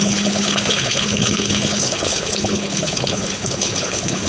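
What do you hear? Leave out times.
Underwater sound as heard through water: a steady motor hum with a fast, even pulsing, over a scatter of faint clicks and crackle.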